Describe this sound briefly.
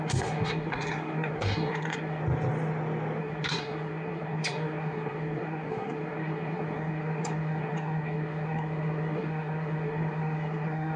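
Eating sounds: a metal spoon clicking and scraping against a clear plastic cup of cottage cheese and fruit.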